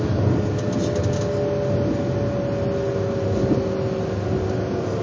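Interior running noise of a Narita Express electric train: a steady rumble of wheels on the track, with a few faint whining tones that drift slowly in pitch.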